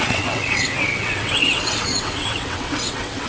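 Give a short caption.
Birds chirping, with short gliding calls, over steady outdoor background noise and a low hum.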